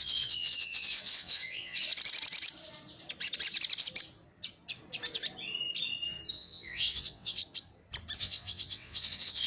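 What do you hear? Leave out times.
Male olive-backed sunbird singing loudly and persistently.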